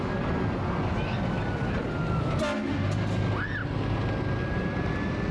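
Scania tractor unit's diesel engine running as the truck drives past and away, a steady low rumble, with a sharp click about two and a half seconds in.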